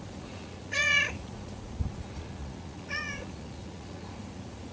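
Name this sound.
cat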